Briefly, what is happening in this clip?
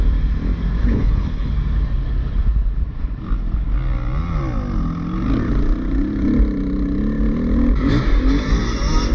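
Dirt bike engine heard up close from the rider's helmet, its pitch rising and falling over and over as the throttle opens and closes and the gears change, over a steady low rumble.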